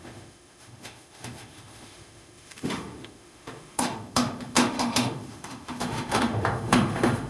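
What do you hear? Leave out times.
Metal cover plate being fitted over a clothes dryer's terminal block and screwed down with a screwdriver.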